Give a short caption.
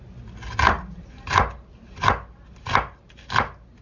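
Chef's knife slicing rolled green onion layers into thin strips on a wooden cutting board.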